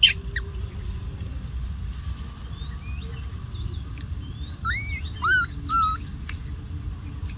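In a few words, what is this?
monkey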